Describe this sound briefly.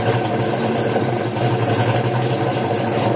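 Fox-body Ford Mustang engine idling steadily, blipped a few times.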